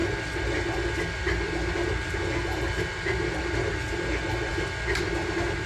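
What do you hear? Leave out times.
Sunlu Terminator 3 FDM 3D printer running a print: stepper motors whirring with a fluctuating pitch as the print head and bed move, over a steady fan hum, with faint regular ticks.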